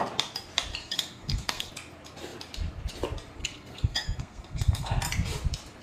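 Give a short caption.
Table-eating sounds: noodles being slurped and chewed, with a metal spoon clinking against a glass bowl a few times, each clink ringing briefly.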